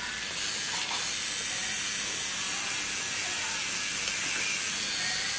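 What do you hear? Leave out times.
Pen-style tattoo machine running steadily as the needle works on skin: an even mechanical whir with a hiss.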